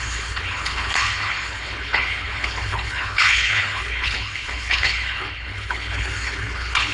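Ice hockey skates scraping and carving on the ice, with sharp clacks of sticks and puck every second or so; the loudest is a crack followed by a short scraping hiss about three and a half seconds in. A steady low hum runs underneath.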